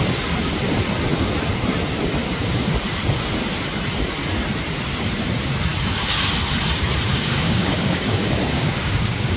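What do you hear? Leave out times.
Ocean surf breaking and washing onto a sandy beach, with wind buffeting the microphone and giving a steady low rumble.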